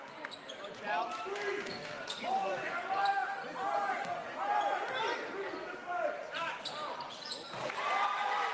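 Basketball sneakers squeaking on a hardwood gym floor in many short, high chirps during play, with the ball bouncing on the court.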